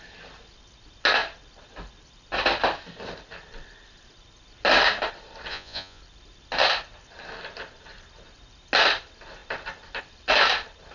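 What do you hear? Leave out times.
Small loose bolts, nuts and washers clinking as they are dropped by hand into the bottom of a toolbox, about eight sharp clinks at uneven intervals.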